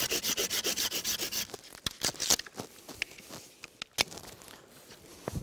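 A blade cutting into a piece of branch with quick back-and-forth sawing strokes, about ten a second for nearly two seconds, followed by a few scattered clicks and knocks.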